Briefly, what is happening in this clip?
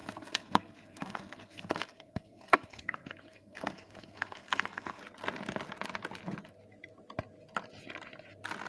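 Blocks of gym chalk crushed and crumbled between the fingers: dry crunching and crackling in irregular bursts.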